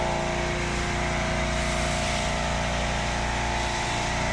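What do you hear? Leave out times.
Pressure washer running steadily while a foam cannon on its wand sprays soap with a constant hiss. The motor's pitch dips slightly a couple of times.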